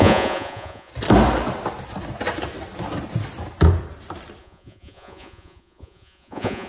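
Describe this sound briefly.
Cardboard shipping box being opened by hand: packing tape slit and torn and the flaps pulled open, with crackling, rustling and scattered knocks and thunks.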